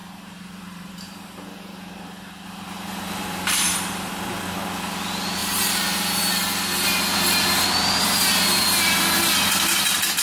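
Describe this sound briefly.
DST-40C ice cream wafer cone machine running.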